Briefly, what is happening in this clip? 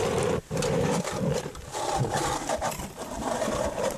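Ice auger grinding its way down through thick lake ice, a rough grinding that swells and fades irregularly as the blades cut.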